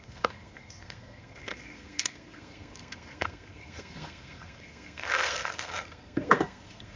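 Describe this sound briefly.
Wooden pestle pounding fresh chilies and garlic in a wooden mortar.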